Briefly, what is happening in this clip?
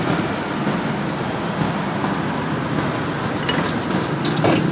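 Stir-frying in a wok over a high gas flame.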